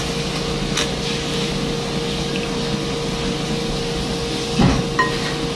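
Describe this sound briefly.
Light ticks of a plastic spoon against a glass mixing bowl as graham cracker crumbs are stirred.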